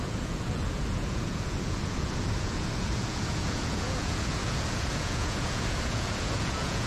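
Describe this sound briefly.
Athirappilly Falls, a large waterfall, with its water rushing steadily and evenly.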